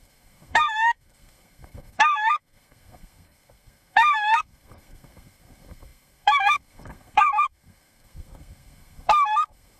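Six loud goose honks, each a short wavering call of about a third of a second, spread irregularly a second or two apart.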